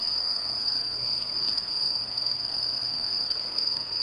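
Crickets trilling in a steady, high-pitched chorus, with a faint low hum underneath.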